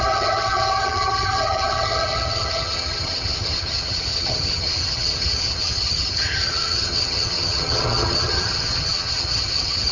(binaural recording)
crickets make some serious sounds in Rome. As if they were rubbing two coarse metal files against each other. The closest one gets silent for a while, making room for roaring motorbikes, street noise and an approaching ambulance.
31 August, 10:27